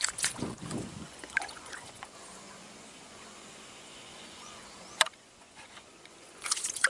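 Water sloshing and trickling around a person wading chest-deep, with scattered small splashes and drips in the first two seconds and again about seven seconds in, and one sharp click a little after five seconds.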